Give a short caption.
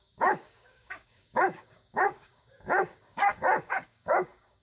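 Newfoundland dogs barking in play.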